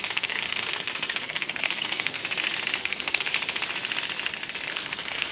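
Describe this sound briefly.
A swarm of Hexbug Nano vibrating micro-robots buzzing and skittering over a tabletop arena, their tiny vibration motors and legs making a steady, dense rattle of very fast ticks.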